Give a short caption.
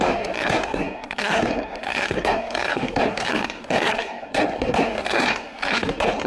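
Fireworks going off.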